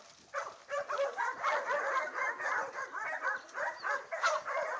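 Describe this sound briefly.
A pack of hog dogs barking continuously at a hog they are holding at bay, many barks overlapping in a dense, loud din.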